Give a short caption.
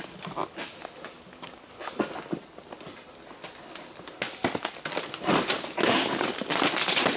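Steady high-pitched insect drone, broken by three spells of sharp crackling and snapping.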